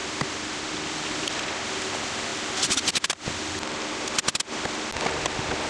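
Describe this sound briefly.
Hand screwdriver driving a wood screw into an oak chair spindle.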